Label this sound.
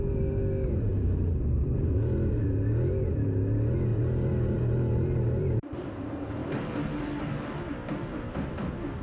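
race car engine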